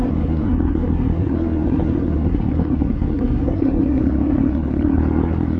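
Single-cylinder four-stroke motorcycle engine running at cruising speed under the rider, heard from the helmet, with low wind rumble. Its pitch dips a little past halfway and climbs again near the end as the throttle eases and is rolled back on.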